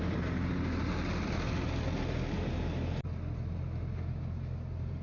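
Steady low engine hum, with a louder rushing noise that cuts in abruptly just after the start and cuts off abruptly about three seconds in.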